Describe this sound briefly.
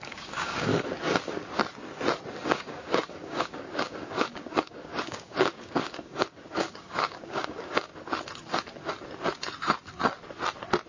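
Close-miked crunching and chewing of ice dusted with matcha powder.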